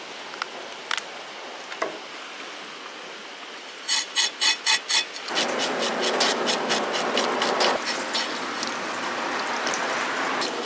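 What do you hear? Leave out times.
Fish being prepared on a wooden cutting board.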